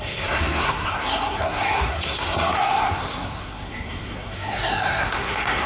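Live basketball court sound in a large gym: a basketball dribbled on the hardwood floor, with players calling out faintly in the background.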